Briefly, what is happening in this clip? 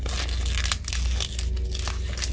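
Excess adhesive vinyl being peeled off the backing sheet of a cut wall decal, lifted with a craft knife, and the peeled scrap vinyl crinkling as it bunches up. It comes in several stretches with small clicks between.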